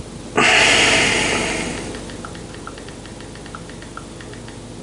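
A heavy breath out starts suddenly about half a second in and fades over about a second and a half. Then come the faint, irregular clicks of a smartphone's keyboard as someone types, about two taps a second.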